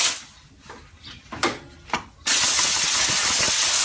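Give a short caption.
Handheld steam cleaner with a pointed nozzle spraying steam in a loud, steady hiss with brief breaks.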